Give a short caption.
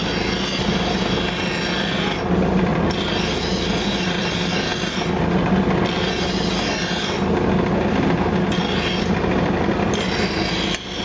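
Forge fire under a forced-air blast.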